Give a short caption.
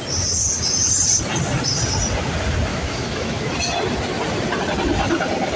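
Enclosed autorack freight cars rolling past at track level, a steady rumble of steel wheels on rail.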